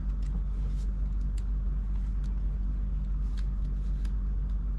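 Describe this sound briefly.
Steady low hum with many small, faint clicks and taps scattered through it, the kind made by small tools and parts during a laptop teardown.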